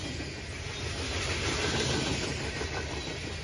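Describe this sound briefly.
Freight train cars rolling past close by.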